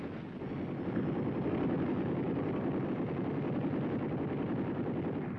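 UH-1 'Huey' helicopter in flight: the steady rush of the turbine and rotor, with a fast, even beat from the blades, cutting off shortly before the end.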